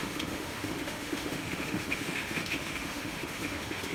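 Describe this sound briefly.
Hard rain falling steadily.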